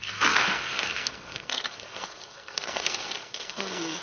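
A plastic bag of granular fertilizer crinkling and rustling as it is handled. The rustle is loudest in a burst near the start, then gives way to scattered small clicks and crackles.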